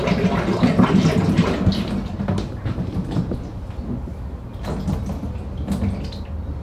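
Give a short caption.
Waste vegetable oil pouring from a plastic container into a filter bag in a bucket, a stream of liquid splashing into the bag.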